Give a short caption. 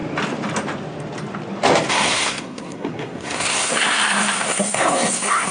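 Quarters pouring out of a laundromat machine's coin box into a bucket.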